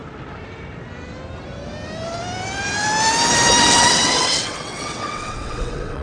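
Electric race motorcycle's motor whining as it accelerates past, the whine climbing steadily in pitch and swelling to its loudest about three and a half seconds in with a rush of wind and tyre noise, then dropping away quickly.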